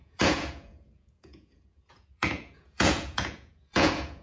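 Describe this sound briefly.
Hammer striking a chisel held in the seam of a light ballast resting on a concrete paver: about a dozen sharp blows in three groups with short pauses between them. The blows are driving the ballast's casing apart at its seam.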